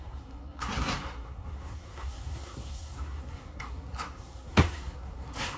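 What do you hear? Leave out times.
Handling noises as a mountain bike wheel and tyre is picked up and laid on a plastic bucket.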